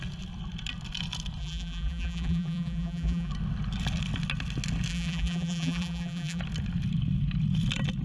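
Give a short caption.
Underwater sound of a Keene 4-inch suction dredge at work: a steady low drone from the running dredge and rushing water, with frequent sharp clicks and knocks of gravel and stones being sucked up through the nozzle.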